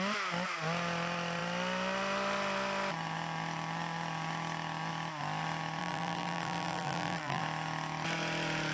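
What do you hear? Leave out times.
Gasoline carving chainsaw running at high revs as it cuts into a wooden sculpture. The engine note dips briefly and recovers several times as the chain bites into the wood, and it shifts suddenly between steady pitches a few times.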